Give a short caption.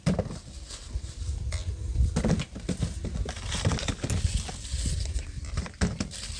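Canistel (lekima) fruits being gathered from dry leaf litter and dropped into a woven bamboo basket: scattered knocks of fruit landing and rustling of dry leaves.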